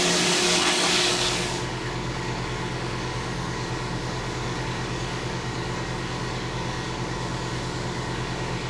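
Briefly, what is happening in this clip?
Sandblaster blasting a brake rotor.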